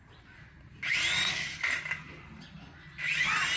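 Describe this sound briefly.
Small electric motors of a toy RC helicopter whining as the rotors spin.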